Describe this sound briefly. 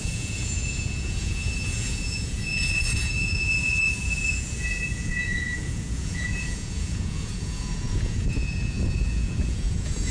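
Cars of a Norfolk Southern manifest freight train rolling past: a steady low rumble of steel wheels on rail.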